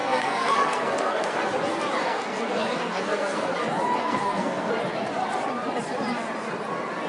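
Crowd chatter in a gymnasium: many spectators talking at once, slowly dying down.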